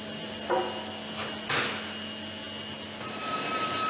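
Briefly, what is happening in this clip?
Workshop sounds.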